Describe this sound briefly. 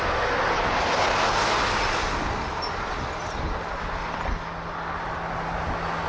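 Motor vehicles passing one after another in slow swells, over a steady low engine hum that shifts pitch a few times.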